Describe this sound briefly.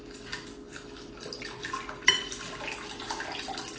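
Balloon whisk beating an egg, cream and milk mixture in a glass bowl, with light taps and clinks against the glass.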